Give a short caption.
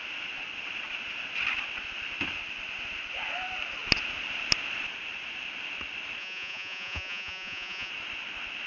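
Steady rushing of a small river waterfall and its whitewater.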